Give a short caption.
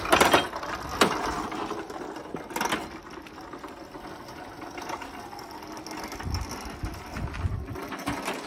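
Wheelchair motors driving a remote-controlled mower chassis through roller chains, the chains clattering and rattling loudly as it drives and changes direction.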